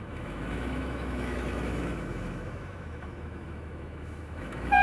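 Bus engine running with a steady low rumble, heard from inside the cabin while the bus creeps forward in traffic. Near the end a vehicle horn gives two short beeps.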